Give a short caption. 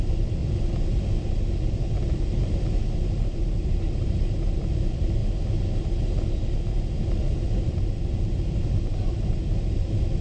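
Steady low rumble of engine and airflow noise inside the cabin of a Boeing 777-200 airliner descending on approach, even throughout with no distinct events.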